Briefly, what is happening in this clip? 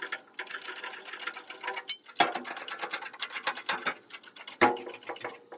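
Fast, rattling metallic clicking, with several sharp louder clanks, as a painted VW Beetle floor pan is tilted on its straps on an engine hoist.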